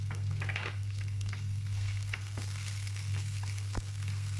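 Chopped shallots, curry leaves and chillies sizzling in hot coconut oil in a non-stick pan, stirred with a spatula that scrapes and taps against the pan. A steady low hum runs underneath.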